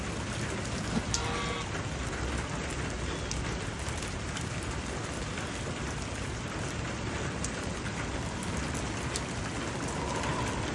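Steady rain falling on grass and puddles, an even hiss with scattered sharp drop ticks.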